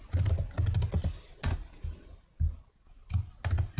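Typing on a computer keyboard: a quick run of keystrokes, then a single sharp key press and a few scattered ones near the end.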